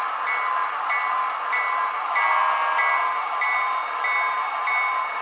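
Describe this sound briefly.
HO-scale model train running slowly.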